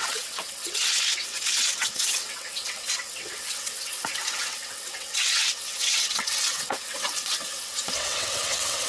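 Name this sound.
frying food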